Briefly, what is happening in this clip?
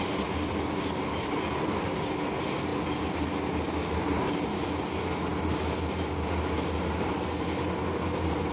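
Interior running noise of an MTR M-Train (Metro-Cammell electric multiple unit) travelling at speed: a steady rumble and hum with high-pitched wheel squeal that shifts in pitch several times.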